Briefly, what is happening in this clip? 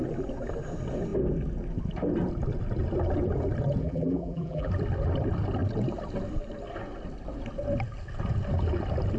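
Underwater water noise: a steady rushing and gurgling of water around the camera.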